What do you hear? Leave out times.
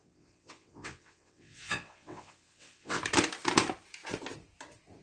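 Stainless steel balloon whisk clinking and scraping against a glass mixing bowl while beating melted butter into a batter, in irregular runs of sharp taps.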